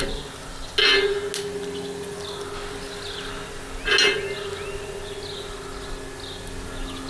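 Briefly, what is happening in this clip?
Sticks and wood knocking against a steel fire-pit bowl while a fire is rebuilt.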